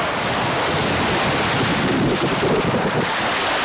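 Steady, loud rush of wind buffeting the microphone, with small sea waves washing onto a sandy shore.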